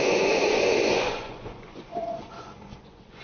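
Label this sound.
horse breathing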